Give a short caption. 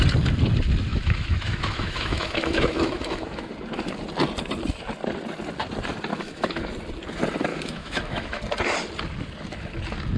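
Mountain bike riding through a rocky rock-garden trail section: tyres rolling and knocking over loose stones and the bike rattling, with many small clicks and knocks over a steady low rumble.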